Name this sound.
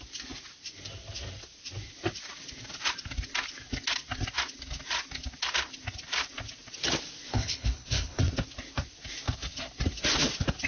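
wooden dowels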